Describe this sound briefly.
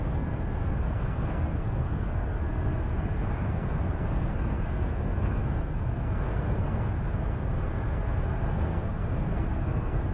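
Steady low rumble and noise of a moving vehicle, running evenly without a break.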